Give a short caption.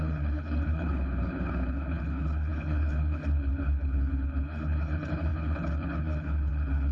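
Spider hexacopter's six electric motors and propellers whirring steadily, heard from a camera mounted on the aircraft, over a strong low rumble.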